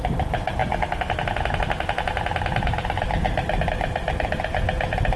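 White storks clattering their bills at the nest: a long, rapid, even rattle of clacks, typical of the storks' greeting display.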